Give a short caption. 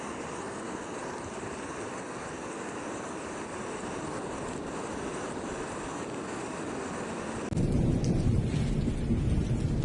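Heavy thunderstorm rain and muddy runoff rushing along a flooded street. First comes a steady hiss of rain and running water.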